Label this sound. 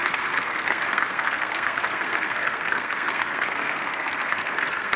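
applause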